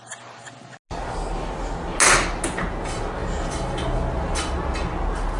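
Low room hum with one sharp knock a little after one and a half seconds in and several lighter taps after it, as a cat grabs and knocks a long stick about on the floor.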